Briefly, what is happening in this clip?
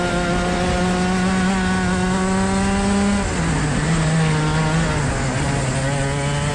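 Rotax Max 125cc single-cylinder two-stroke kart engine under full throttle: the revs climb steadily down each straight.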